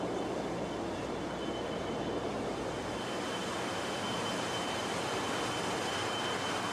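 Steady rushing noise of a steel-mill furnace tapping molten steel into a ladle, with a faint high steady whine that stops shortly before the end. The noise grows slightly louder toward the end.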